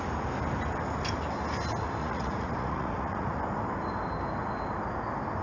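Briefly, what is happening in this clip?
Steady outdoor background rumble and hiss.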